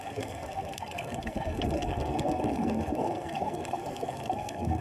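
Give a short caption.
Muffled underwater sound through a GoPro HERO3+ waterproof housing: a scuba diver's regulator breathing.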